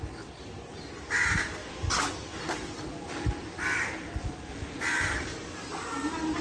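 A crow cawing: three short caws spread over a few seconds, with a few faint clicks in between.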